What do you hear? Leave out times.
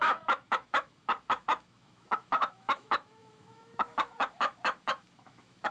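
A chicken clucking excitedly in quick runs of short clucks, with a few drawn-out calls between them.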